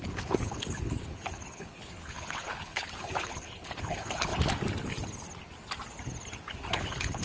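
Hands and booted feet splashing and squelching in shallow muddy water, in irregular sloshes and slaps, as people wade and grope through the mud by hand. A faint high chirp repeats about once a second.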